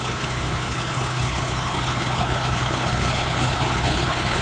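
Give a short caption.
Walk-behind tractor's small air-cooled petrol engine running steadily while the machine drives along the road.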